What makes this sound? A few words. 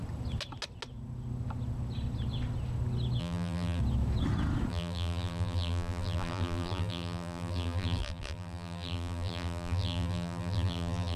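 horse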